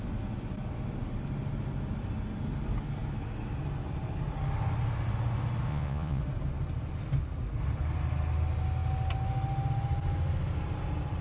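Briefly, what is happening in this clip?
Mercedes-Benz Unimog 1300 L truck cruising at steady speed, heard from inside the cab.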